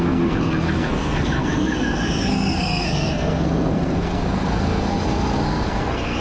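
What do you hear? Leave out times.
A car engine running continuously at speed, its pitch rising and falling with the revs.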